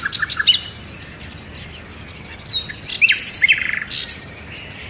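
Small birds chirping in short, quick calls: a flurry in the first second, then more chirps from about three to four seconds in.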